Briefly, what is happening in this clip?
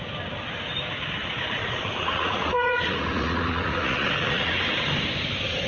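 Road traffic passing on a wet road, with steady tyre and engine noise.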